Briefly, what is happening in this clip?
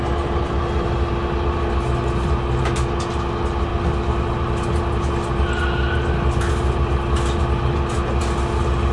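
Mercedes-Benz O560 Intouro bus's diesel engine idling with a steady, even hum while the bus stands at a stop, heard from inside the passenger cabin.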